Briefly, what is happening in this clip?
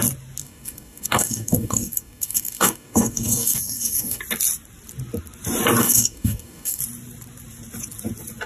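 Costume jewelry being handled and sorted by hand: scattered small clicks and clinks of metal pieces knocking together, with short scratchy rustles.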